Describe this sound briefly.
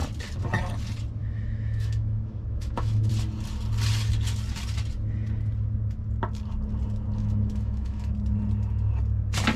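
Aluminium foil crinkling and rustling in irregular spurts as it is handled, folded and cut with a small knife, over a steady low hum.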